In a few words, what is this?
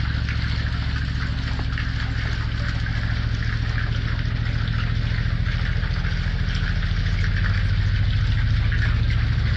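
engine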